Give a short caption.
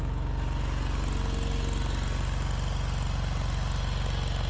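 The engine of an AGT Industrial LRT23 mini skid steer idling steadily.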